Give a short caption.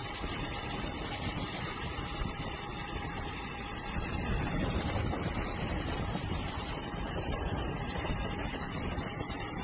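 Storm wind and heavy rain rushing over a flooded airport apron, with a thin steady whine from machinery on top.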